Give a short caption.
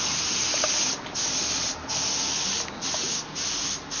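Airbrush spraying paint in short freehand strokes.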